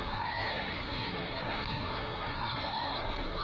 坂里國民小學, Beigan Township - In the next school
In the next school, Traffic Sound, Small village